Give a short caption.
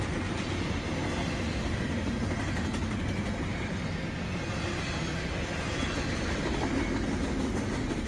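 Double-stack container well cars of a freight train rolling past: a loud, steady rumble of steel wheels on the rails.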